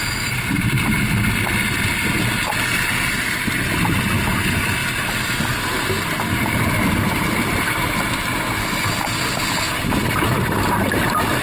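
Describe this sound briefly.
A scuba diver breathing through a regulator, heard underwater.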